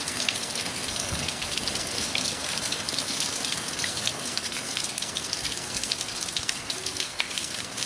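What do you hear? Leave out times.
Heavy hurricane rain pouring steadily on trees, lawn and a wet street: a constant hiss of downpour flecked with fine drop crackles.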